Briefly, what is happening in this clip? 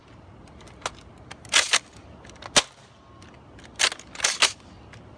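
Nerf Rival Sideswipe XXI-1200 spring blaster being primed and fired over and over.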